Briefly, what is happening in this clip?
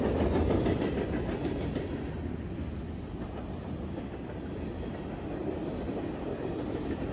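Tank cars and covered hoppers of a CN freight train rolling past at close range, their steel wheels clattering steadily on the rails.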